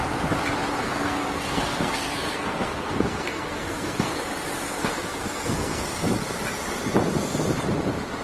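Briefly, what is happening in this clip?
Class 47 diesel locomotive 47712's Sulzer twelve-cylinder engine running loudly as it passes at the head of its train.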